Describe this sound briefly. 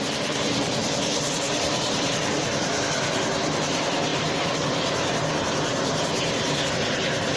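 Several flower-pot fountain fireworks burning together.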